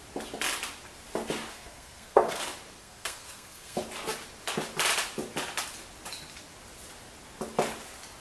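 Footsteps on a hard tile floor in empty rooms: irregular walking steps, each a sharp knock with a short echo, pausing for a second or two past the middle.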